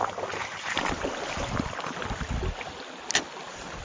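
Shallow river running over stones in a riffle, close to the microphone, with a single sharp click a little over three seconds in.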